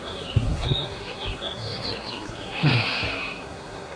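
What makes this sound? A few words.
bird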